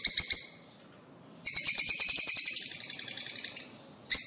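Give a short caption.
Lovebirds calling.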